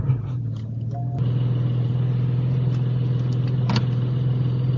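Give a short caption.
A few clicks.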